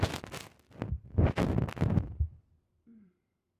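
Loud, irregular rustling and scraping of a phone being handled right at its microphone while it is set up, then two short, faint murmurs of a woman's voice near the end.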